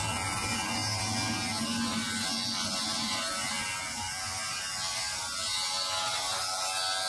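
Electric hair clippers running with a steady buzz as they shave a man's head close.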